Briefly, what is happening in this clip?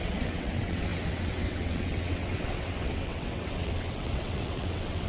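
Fast water rushing steadily, pouring down a concrete spillway chute and churning along a concrete channel.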